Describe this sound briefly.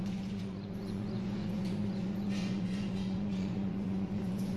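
A steady low hum from a motor or electrical machine, holding one pitch throughout.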